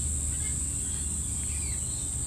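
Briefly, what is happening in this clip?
Outdoor nature ambience.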